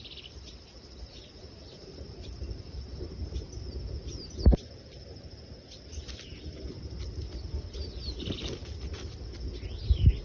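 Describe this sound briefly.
Outdoor ambience: small birds chirping faintly throughout over a steady thin high tone. About seven sharp knocks are spread through it.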